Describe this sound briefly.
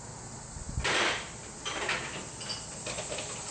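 Plastic saddlebag clasps and buckles clicking and knocking as they are fitted onto a motorcycle's side carrier rail.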